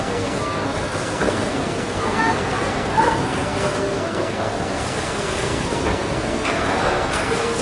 Mall, الدوحة، Qatar - 01 Mall, Qatar
One of a series of sound walks through Qatar's ubiquitous shopping malls
قطر Qatar, 23 January, ~13:00